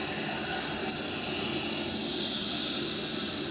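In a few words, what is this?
rushing noise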